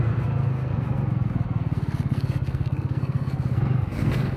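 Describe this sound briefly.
Motor scooter engine running under way, its pitch rising and falling with the throttle.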